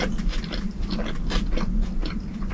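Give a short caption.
A person chewing and biting into a soft wrap close to the microphone: irregular small wet clicks and crunches, over a steady low rumble.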